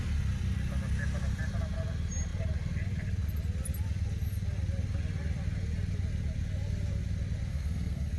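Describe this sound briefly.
A steady low engine rumble from vehicles on the road, with people talking.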